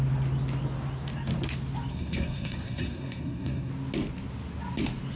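Footsteps knocking on a hollow plywood floor, a few sharp thuds with a short booming ring, over a steady low hum.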